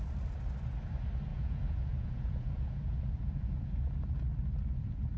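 Steady, loud low rumble of a rocket engine, as of a test ICBM lifting off, with a fainter hiss above it that thins out as it goes.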